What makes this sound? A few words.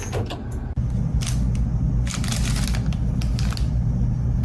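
packaging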